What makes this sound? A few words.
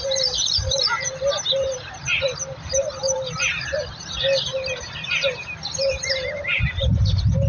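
birds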